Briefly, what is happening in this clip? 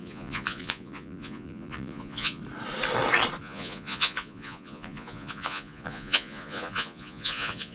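Close-up mouth sounds of two people eating chicken and watermelon.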